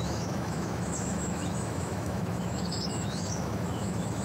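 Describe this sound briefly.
Birds chirping in many short, high calls over a steady low rumble of outdoor ambient noise.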